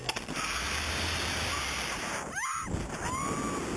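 Wind rushing hard over the microphone as a slingshot ride's capsule is launched, starting suddenly. A rider's short rising scream cuts through it about two and a half seconds in, followed by a held yell.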